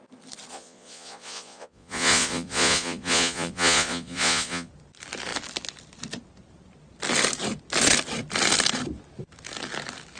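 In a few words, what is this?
slime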